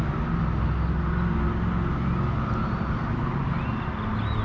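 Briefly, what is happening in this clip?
Steady rumble of nearby road traffic.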